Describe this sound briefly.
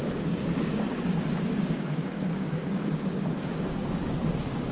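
Water running in a shallow forest stream: a steady rushing noise with no pauses.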